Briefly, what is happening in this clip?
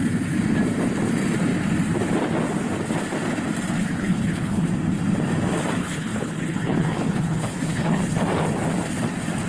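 Kubota combine harvester, badged DC-115 Plus, running steadily under load as it cuts and threshes lodged, flattened rice.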